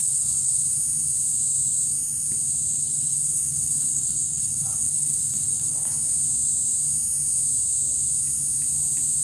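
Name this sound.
insects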